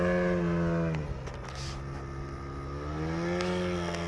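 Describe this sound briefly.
Radio-controlled aerobatic model airplane flying overhead, its motor and propeller buzzing.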